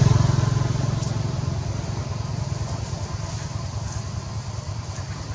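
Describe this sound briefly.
A motor engine running steadily with a low, rapid pulse.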